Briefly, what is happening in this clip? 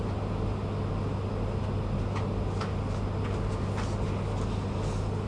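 Steady hum of a stationary subway car's ventilation heard from inside the car.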